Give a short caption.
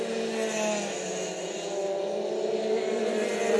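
Rotax Max 125cc two-stroke kart engine running hard, its pitch rising and falling as the throttle is opened and eased through the corners.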